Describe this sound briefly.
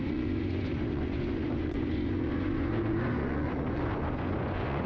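Honda 250 four-stroke motocross bike's single-cylinder engine running under way on a dirt track, its pitch rising and falling again and again as the throttle is opened and closed.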